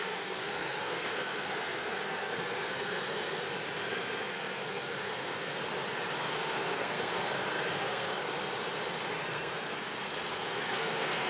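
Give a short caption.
Twin turboprop engines of a USAF MC-12W (Beechcraft King Air 350ER) taxiing at low power, a steady whine with propeller noise.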